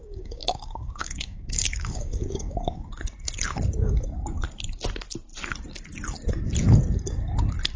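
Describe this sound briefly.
Close-miked ASMR mouth sounds.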